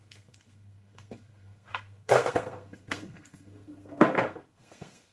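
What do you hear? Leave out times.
Foil trading-card packets and cards rustling and clicking as they are taken out of a metal collector's tin.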